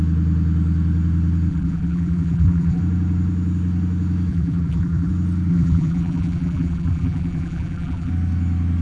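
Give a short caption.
Cold start of a 1997 Ford Mustang GT's 4.6-litre V8 running with the mufflers removed, exhaust open after the catalytic converters.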